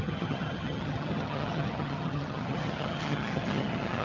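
Loud, steady low rumbling noise with no distinct events: background din at a football pitch picked up by the camera's microphone.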